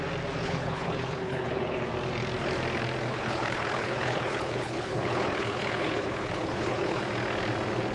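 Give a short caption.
Small helicopter flying low overhead: the rotor chop and engine run as one steady drone.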